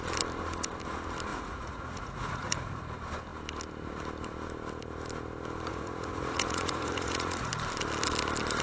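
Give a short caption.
Honda CB150 Invicta's single-cylinder engine running steadily while riding.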